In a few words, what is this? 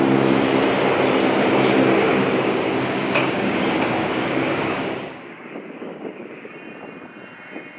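jet engine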